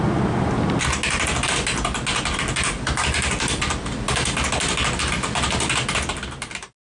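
Fast typing on a computer keyboard, a dense run of key clicks that starts about half a second in, after low room hum, and cuts off suddenly near the end.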